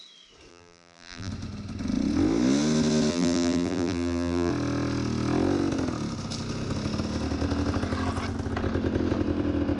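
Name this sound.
motorcycle engine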